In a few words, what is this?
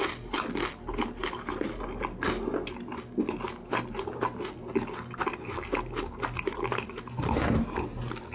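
eating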